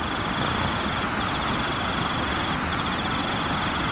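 Cricket trilling: a high, finely pulsed trill repeated in runs of about a second and a half with short breaks, over a steady hiss.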